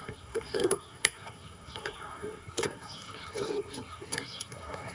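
Light, irregular metallic clicks and ticks as a small steel pick works at the spool of a Fugu Tora 4000 spinning reel during disassembly. A few duller knocks are mixed in.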